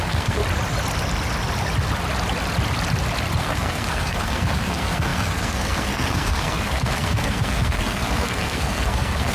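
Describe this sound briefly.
Small shallow brook running over stones: a faint, steady rush and trickle of water.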